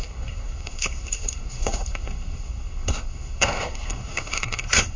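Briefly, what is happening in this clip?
Scattered small clicks and light scrapes of plastic and metal as an MSI MS-16Q2 laptop's cooling-fan housing is handled and worked loose from the motherboard and heatsink, with a few sharper clicks and two short scraping, rustling spells. A steady low hum runs underneath.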